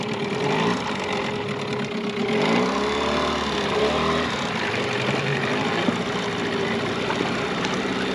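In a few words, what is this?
boat engine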